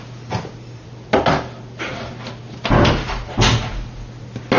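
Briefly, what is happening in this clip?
Philips GF 110 portable record player's case being handled and closed by hand: an irregular string of clicks and knocks as the lid is fitted and pressed shut.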